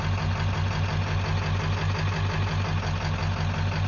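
A 7.3 L Power Stroke turbo-diesel V8 in a 1996 Ford Bronco idling steadily at low idle, around 700 rpm.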